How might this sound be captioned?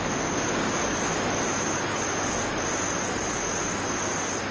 Soundscapes > Nature
Evening ambient sound recorded in front of a house near the beach in Goa, India. Crickets chirp steadily while distant sea waves roll in the background. Calm, tropical, and peaceful—ideal for coastal or nature scenes.